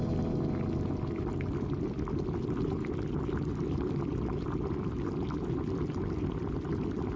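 Water at a rolling boil in a steel pot on a gas stove: a steady, dense bubbling with fine crackles throughout.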